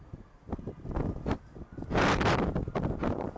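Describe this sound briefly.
Wind buffeting the camcorder microphone in loud, irregular gusts, with a low rumble underneath.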